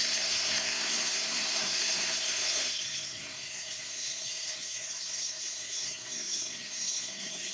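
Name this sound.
dental drill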